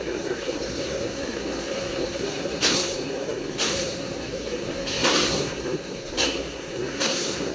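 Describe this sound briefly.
Mitsubishi CNC laser cutter cutting 1.6 mm sheet-metal plate.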